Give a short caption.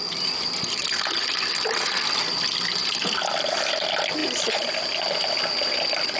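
Kitchen faucet running into a stainless steel sink, the stream splashing on a bowl as dishes are rinsed, with scattered light clinks.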